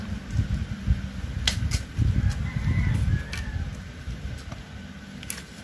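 Close chewing of crispy breaded fried chicken, with low mouth sounds and a few sharp crunches. A rooster crows in the background about two and a half seconds in.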